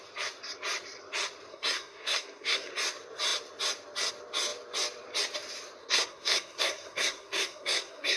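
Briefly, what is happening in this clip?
Hedgehog snuffling.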